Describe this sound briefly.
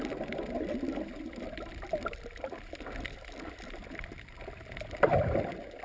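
Muffled underwater water noise heard through a camera's waterproof housing: a steady gurgling wash with scattered faint clicks, swelling now and then.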